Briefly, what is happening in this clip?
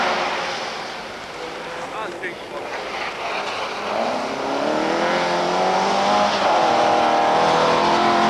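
Volkswagen Beetle rally car's engine revving hard as the car slides through snow.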